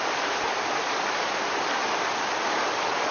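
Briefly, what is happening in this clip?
Waterfall with several thin falls dropping into a pool: a steady rushing hiss of water with little deep rumble.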